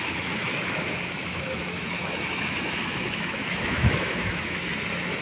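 Steady wash of wind and surf at the shoreline, with a faint low hum underneath and one dull thump about four seconds in.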